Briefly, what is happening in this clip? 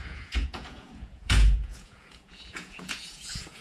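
A cardboard box being handled and cut open, with scattered scrapes and clicks.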